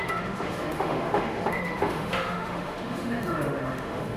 Stare Miasto, Kraków, Polska - An offer he can't refuse
Small tune boxes at a Cracow souvenir stand.
Krakow, Poland, 27 June 2014, ~13:00